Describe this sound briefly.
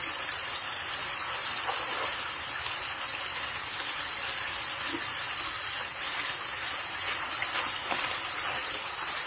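Steady chorus of forest insects, a continuous high-pitched buzz.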